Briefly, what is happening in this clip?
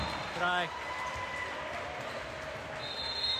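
Indoor volleyball rally in a gymnasium: the ball being struck and hitting the floor, among players calling out and spectators talking, all echoing in the large hall.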